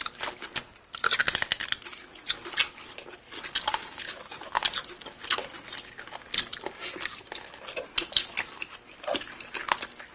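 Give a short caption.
Close-up crunching and chewing of crispy deep-fried pork belly (bagnet), with dense, irregular crackling bites and wet chewing throughout.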